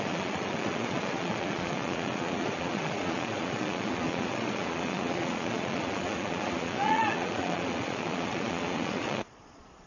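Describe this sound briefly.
Loud, steady rush of muddy floodwater in a swollen mountain creek.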